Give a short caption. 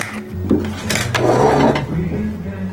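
Kitchen clatter of dishes and cutlery being handled at a counter: several separate clinks and knocks.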